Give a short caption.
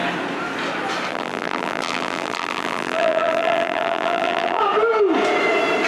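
Hockey sticks and puck knocking sharply a couple of times.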